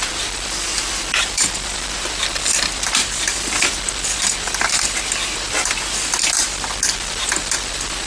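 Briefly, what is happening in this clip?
Scattered sharp metallic clicks and taps from hands working a mini lathe's three-jaw chuck and spring wire.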